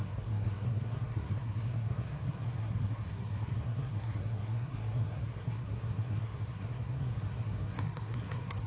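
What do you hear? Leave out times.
A steady low drone.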